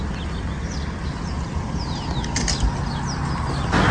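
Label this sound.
bird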